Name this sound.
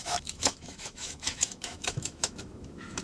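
clicks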